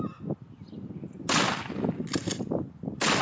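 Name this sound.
gunshot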